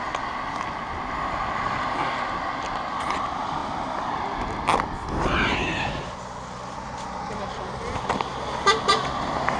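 Road traffic passing below, with a passing driver's horn tooting in short blasts near the end.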